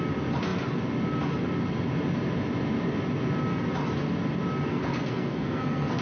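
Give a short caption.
Gas forge running.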